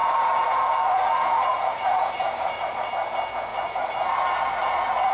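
HO-scale Broadway Limited model of a Texas & Pacific steam locomotive with Paragon 3 onboard sound, running with its train. A steady sound of several held high tones, which wavers and gets a little quieter midway.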